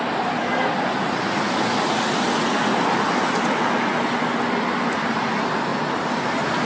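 Steady city street traffic noise: the even hum and rush of passing cars.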